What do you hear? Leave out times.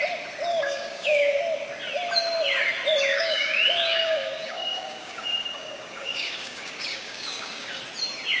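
Many birds calling at once: overlapping chirps and quick whistled glides, rising and falling.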